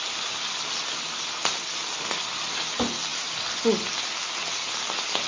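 Ribeye, fried rice and lobster tail sizzling steadily on a hot flat-top griddle. A few light clicks of a knife and fork against the griddle come around the middle.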